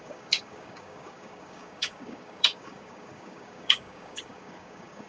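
A few faint, short clicks of eating at the table, about five of them scattered through the pause in talk.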